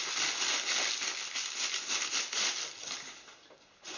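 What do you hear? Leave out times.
A sheet of thin paper being crumpled by hand.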